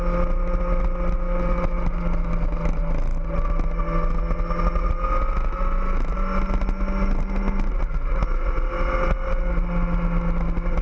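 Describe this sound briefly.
Kawasaki ZX-14R's 1441 cc inline-four engine under way.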